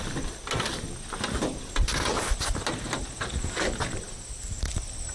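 Uneven footsteps and rustling of someone walking, with one sharp click about four and a half seconds in.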